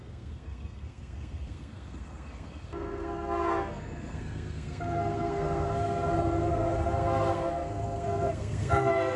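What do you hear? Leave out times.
Diesel locomotive air horn sounding three blasts.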